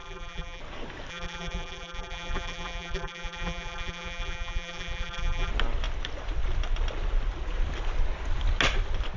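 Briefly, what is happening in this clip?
Hard-shell rooftop tent being closed by hand: the canvas rustling as it is tucked in and the ABS shell handled.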